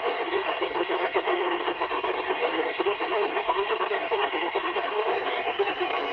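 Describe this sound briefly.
Amateur radio transceiver's speaker giving out loud, steady interference noise with several fixed tones in it: heavy man-made QRM, which turns out to come from a battery charger, drowning out a weak station's signal.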